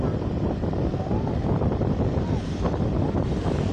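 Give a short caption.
Motorcycle ride heard from the rider's own microphone: the engine running under way with road and wind noise on the microphone, growing gradually louder.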